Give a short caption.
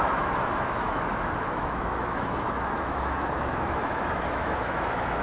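City street traffic.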